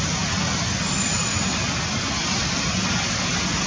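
Steady low rumble of outdoor background noise, with a brief faint high-pitched tone about a second in.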